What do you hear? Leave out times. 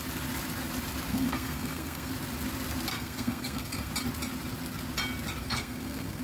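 Hot non-stick frying pan of browned chicken wings, green beans and carrots sizzling steadily as the reserved steaming liquid is poured in and bubbles.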